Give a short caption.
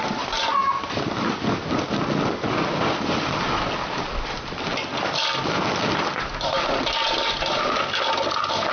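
Dry, brittle flakes poured from a woven plastic sack into a metal basin and turned over by hand, rustling and crackling, with a chicken clucking in the background.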